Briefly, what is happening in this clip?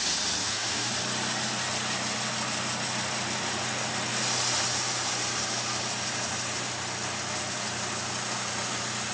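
Wood-Mizer LT15 bandsaw sawmill running under load: its engine drones steadily while the band blade cuts through a log with a constant hiss.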